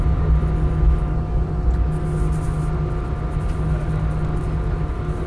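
Inside the cabin of an Airbus A319 taxiing: the engines at taxi power give a steady low rumble with a steady whine over it, and a few low bumps come through from the rolling airframe.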